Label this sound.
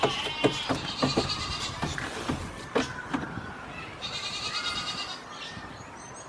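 goat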